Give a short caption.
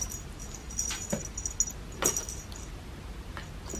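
A cat playing with a dangled wand toy on a Scratch and Roll arch groomer: irregular light taps, scrapes and rustles, with a faint high ringing that comes and goes.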